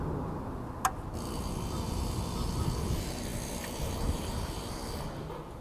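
A single sharp click about a second in as the engine switch on a Shibaura tiller is turned on, over faint low rumble, with a faint high hiss setting in just after the click.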